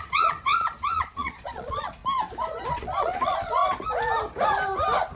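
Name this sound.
puppy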